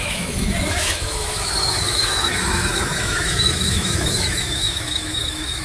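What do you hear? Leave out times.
Electric RC scale crawler driving, its motor and gear drivetrain whining.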